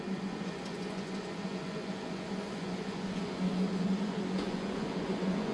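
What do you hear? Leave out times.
Fans of a fiber laser engraving setup running steadily, a low hum with an airy hiss, while the laser sits idle with only its aiming beam on. A couple of faint clicks.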